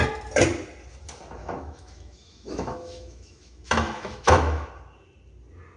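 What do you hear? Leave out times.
Kitchenware handled on a granite countertop: a run of separate knocks and clunks.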